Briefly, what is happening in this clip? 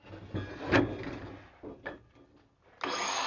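Tools and an aluminum trim strip being picked up and set down on a plywood sheet: scattered knocks and clatter.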